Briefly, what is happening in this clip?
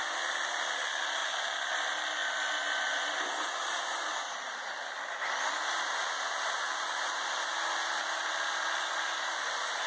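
Corded reciprocating saw (Sawzall) running steadily with its blade cutting through a whole raw turkey.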